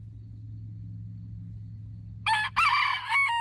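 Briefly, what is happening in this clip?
Sebright bantam roosters crowing.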